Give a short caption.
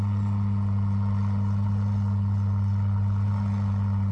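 Truck engine running close by at a steady speed.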